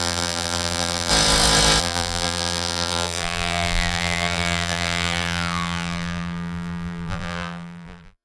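Corded power tool running at full speed with a steady whine, then switched off a little over two and a half seconds in and winding down, its pitch falling slowly as it fades out over about five seconds.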